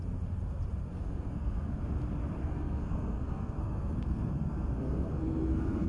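Wind buffeting the built-in microphone of a pocket camcorder outdoors: a steady, loud rumble, with a faint steady hum joining in about halfway through.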